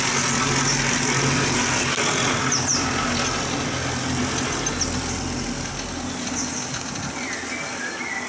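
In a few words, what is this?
bird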